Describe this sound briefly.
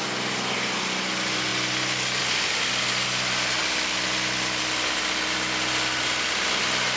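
Cummins 4B3.9 four-cylinder diesel engine of a 35 kW generator set running steadily, having just started.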